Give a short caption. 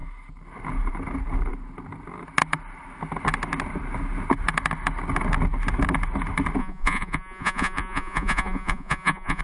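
An Old Town Pack Angler canoe hull being dragged over rough ground, a rough scraping broken by many knocks and bumps, heard close up through the hull.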